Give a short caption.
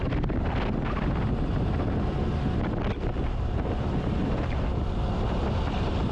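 Heavy wind buffeting the microphone of a moving motorcycle, with the motorcycle's engine running steadily underneath.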